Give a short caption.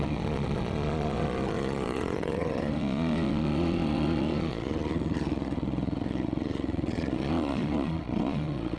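Dirt bike engine running and revving as the bike is ridden over rough ground.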